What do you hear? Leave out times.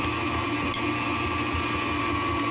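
325-watt KitchenAid tilt-head stand mixer running steadily at an even pitch, whipping Italian meringue buttercream while soft butter is added. A few faint clicks sound over the motor.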